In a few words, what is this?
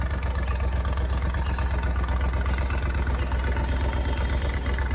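motorcycle engine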